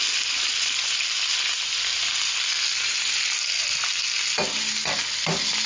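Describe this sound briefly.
Cubed raw pork sizzling in hot oil in a pan with garlic and onion, a steady frying hiss.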